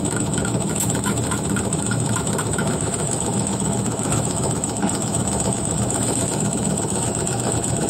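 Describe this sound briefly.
Small brass tandem-crank model Stirling engine running with a faint, rapid mechanical ticking from its cranks and linkages.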